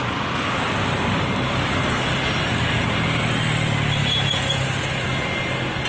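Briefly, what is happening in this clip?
An airplane passing.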